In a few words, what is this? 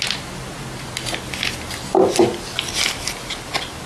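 plastic seal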